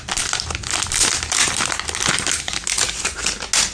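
Plastic packaging crinkling as it is unwrapped by hand, in quick irregular crackles.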